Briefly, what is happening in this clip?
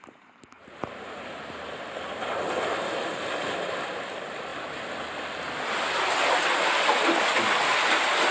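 Rushing water and a body sliding fast through an enclosed plastic tube water slide, heard from a camera riding along.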